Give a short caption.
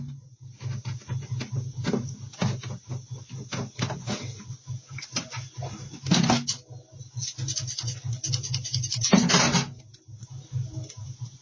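Large metal shears snipping through rubber during a tyre section repair, with rubber strips being handled.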